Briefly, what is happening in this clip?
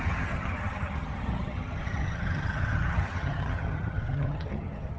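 A motor vehicle driving past on the street.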